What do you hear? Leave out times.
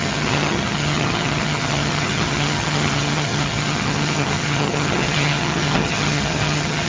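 Pressure washer running with a steady motor hum.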